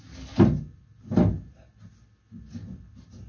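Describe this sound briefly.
A plywood panel being set into a wooden hearth-platform frame.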